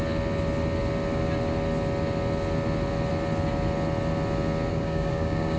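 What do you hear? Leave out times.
Cabin noise inside an Airbus A320-family jet airliner climbing out after take-off: a loud, steady engine drone of several humming tones over a low rumble and air rush, unchanging throughout.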